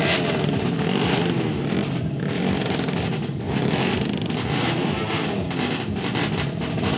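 A drag-racing motorcycle's engine running and being revved, its pitch rising and falling again and again.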